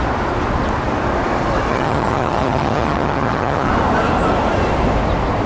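Steady street traffic noise from cars passing on a city road.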